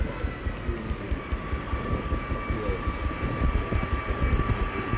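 HO-scale model train rolling along the layout's track, heard from on board: wheels rumbling and clicking over the rails, with a steady high whine that drops slightly in pitch about a second in.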